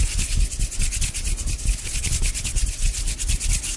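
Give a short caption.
Hands rubbing close to the microphone.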